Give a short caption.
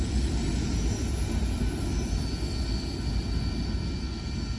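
Covered hopper cars of a Union Pacific manifest freight train rolling past on the rails with a steady low rumble and high wheel squeal.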